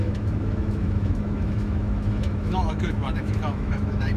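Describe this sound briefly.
Steady low drone of a van's engine and road noise heard inside the cabin while driving, with brief bits of voices over it.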